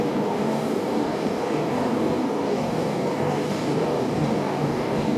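Steady, loud running noise of carbonization-plant machinery, an even din with no breaks or changes.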